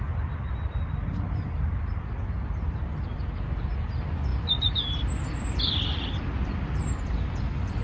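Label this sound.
bird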